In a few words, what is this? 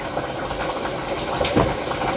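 water tap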